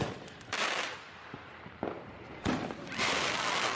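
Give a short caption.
Fireworks going off.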